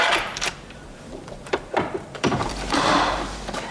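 Clinking and rattling of small metal objects: a burst of rattling at the start, then several separate sharp clicks and clinks.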